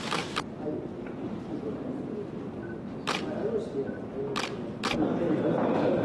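Camera shutters clicking: a quick cluster of clicks at the start, then single clicks about three, four and a half and five seconds in, over faint low talk.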